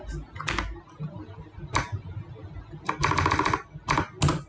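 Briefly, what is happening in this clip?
Computer keyboard keys clicking: a few separate keystrokes.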